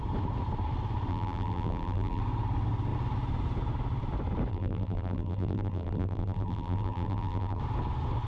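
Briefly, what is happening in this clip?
Motorcycle engine running steadily on the move, a continuous deep drone with a steady higher hum.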